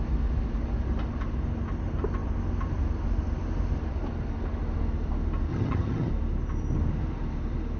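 Jeep Grand Cherokee WJ rolling slowly over a sandy wash, heard from a camera on its hood: a steady low rumble of the engine and running gear with a faint steady hum and a few light ticks.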